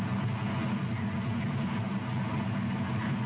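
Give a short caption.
A steady low hum and rumble that does not change.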